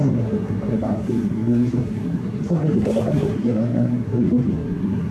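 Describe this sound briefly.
Passenger train heard from inside the coach while under way: a steady hum and rumble.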